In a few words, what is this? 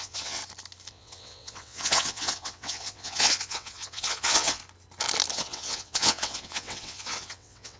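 plastic wrapper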